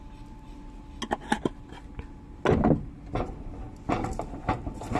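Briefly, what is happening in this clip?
Knocks and clinks of a spice jar and wooden spoon against a cooking pot.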